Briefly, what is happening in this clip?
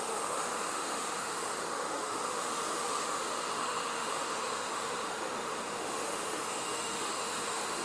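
Boeing 737-700's CFM56-7B turbofan engines running: a steady rush of jet noise with a faint whine over it.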